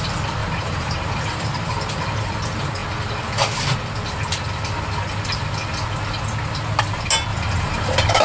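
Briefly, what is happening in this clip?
Kitchen work sounds over a steady low hum: a few short clinks and knocks of pots, dishes and utensils.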